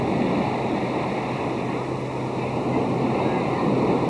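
Gentle surf washing in the shallows as a steady rushing hiss, coming in abruptly with a click at the start, over a constant low hum from the camcorder.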